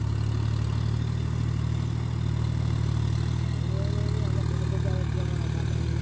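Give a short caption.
John Deere tractor's diesel engine running steadily under load as it works a wet, muddy field on cage wheels.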